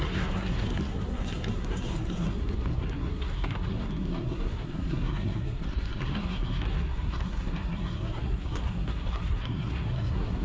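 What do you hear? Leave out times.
Steady wind buffeting on the microphone, mixed with tyre rumble from a gravel bike riding at speed on a dirt and gravel trail.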